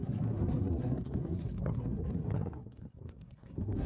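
Running footsteps with wind buffeting a phone's microphone, a loud low rumble that eases off about three seconds in.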